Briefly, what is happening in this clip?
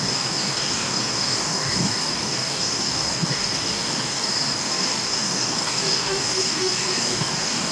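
Steady high-pitched drone of insects, with short rising chirps scattered through it and a few soft knocks.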